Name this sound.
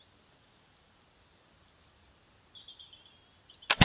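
musket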